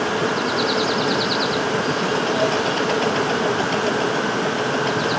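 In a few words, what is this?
songbird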